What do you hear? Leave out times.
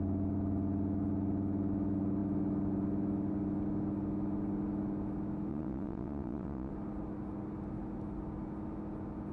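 Steady drone of a car cruising on a motorway, heard from inside the cabin: tyre and road noise with a low engine hum.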